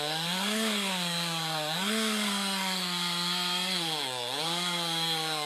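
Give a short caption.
Husqvarna 365 X-Torq two-stroke chainsaw running flat out as it cuts through a thick stem of well-seasoned sycamore. Its pitch sags briefly a few times as the chain bogs under load.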